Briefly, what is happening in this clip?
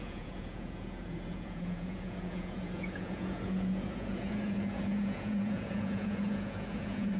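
Moving vehicle's engine running steadily.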